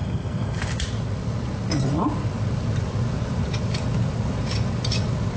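Scattered light clicks and taps of kitchen utensils over the faint steady sizzle of onions and mushrooms frying in a pan, as garlic goes in.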